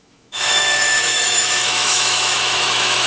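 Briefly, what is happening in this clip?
Thin wooden strips handled and set down on a workbench, making a scatter of light wooden knocks.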